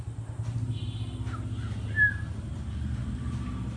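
A motorcycle engine running close by, a steady low rumble with an even pulse. There is a short high-pitched squeak about two seconds in.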